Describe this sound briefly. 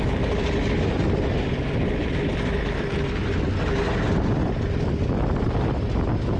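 Motorcycle engine running steadily while riding, with a deep wind rumble on the helmet-mounted microphone.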